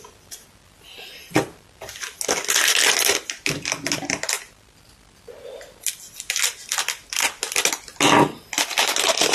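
Trading-card booster pack wrapper crinkling and tearing as it is opened, in several bursts of rustling, with a sharp tap about seven and a half seconds in.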